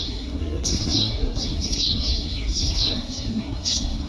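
Small birds chirping: short, high, falling notes repeated two or three times a second, over a steady low rumble.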